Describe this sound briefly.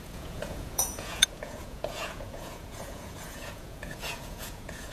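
Wooden spatula stirring and scraping beaten eggs around a nonstick wok in melted butter, with a light sizzle, in repeated strokes.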